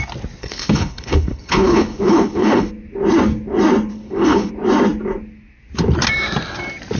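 Suzuki Alto's starter motor cranking the engine on jump-starter boost for about four seconds, in an even pulsing rhythm of two to three beats a second, without the engine catching.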